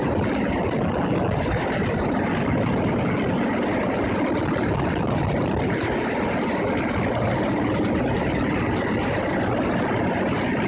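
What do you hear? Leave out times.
Erickson S-64 Air-Crane heavy-lift helicopter hovering overhead: loud, steady rotor and twin-turbine noise that holds an even level throughout.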